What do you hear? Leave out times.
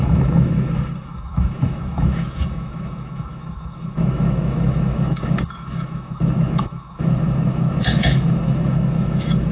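Chicken and vegetable soup simmering in a stainless steel pot on a gas burner, with a low steady rumble that drops out now and then.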